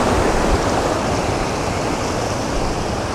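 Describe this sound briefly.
Steady rush of flowing water, a continuous even noise without distinct splashes.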